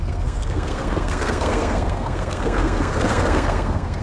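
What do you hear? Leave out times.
Small waves washing against shoreline rocks over a steady low wind rumble on the microphone.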